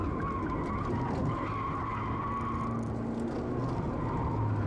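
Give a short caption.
Ford Escort driven hard through an autocross course, heard from inside the cabin: the engine running under load, changing pitch with throttle.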